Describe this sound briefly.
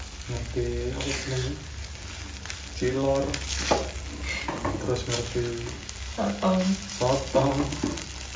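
A thick dough-like mixture frying quietly in a nonstick pan, stirred and scraped with a silicone spatula. Voices are heard at times, and they are the loudest moments.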